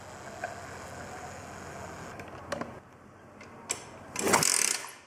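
80cc four-stroke pocket bike engine turned over with its kick-starter while the spark plug is out to check for spark: scattered mechanical clicks, then a louder ratcheting spin of the engine about four and a half seconds in.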